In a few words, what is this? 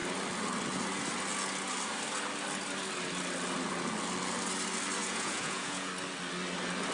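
quad bike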